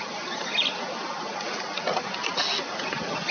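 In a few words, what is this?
bird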